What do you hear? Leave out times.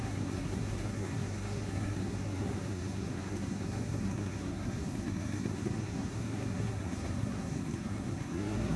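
Boat engine running at low speed, with a wash of water and wind noise.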